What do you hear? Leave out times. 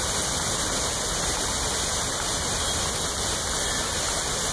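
Steady, even noise with no distinct sounds standing out.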